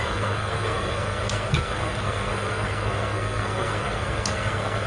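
Steady low hum and hiss, with a few faint clicks from the buttons of a FlySky FS-i6 radio transmitter being pressed.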